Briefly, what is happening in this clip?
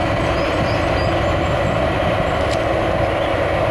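Komatsu tracked excavator's diesel engine running steadily as it clears brush with the attachment on its arm.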